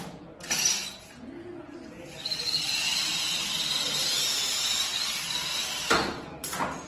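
Small competition robot's electric drive motors whining steadily as it drives on its own, with loud clunks at the start and twice near the end.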